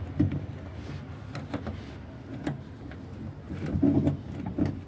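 Scattered light clicks and knocks of hands handling the drain hose and fittings at the back of a washing machine, with a small cluster about four seconds in.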